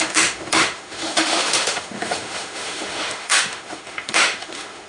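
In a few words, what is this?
electric screwdriver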